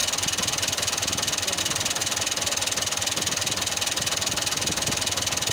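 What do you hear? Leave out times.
HH Dabung tractor's diesel engine running at idle, heard close with the bonnet open: a loud, steady clatter.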